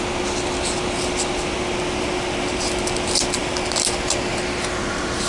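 Scissors cutting a tag off an electrical cord: one sharp snip near the start, then a quick cluster of about five snips around the middle, over a faint steady hum.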